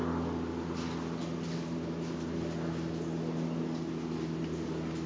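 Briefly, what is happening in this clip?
A steady low machine hum from a motor running at a constant speed, with faint scattered ticks over it.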